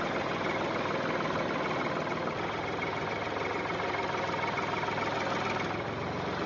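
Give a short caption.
Simulated tractor engine sound played through the speaker of a remote-control toy tractor, a steady idling and running rumble.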